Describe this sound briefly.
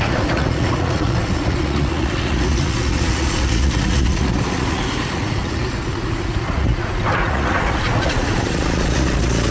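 Kobelco SK250 long-reach excavator's diesel engine running steadily with a low rumble while it digs.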